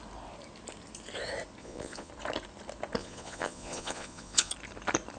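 A person biting into and chewing a boiled Georgian khinkali dumpling close to the microphone: a string of small, irregular mouth clicks.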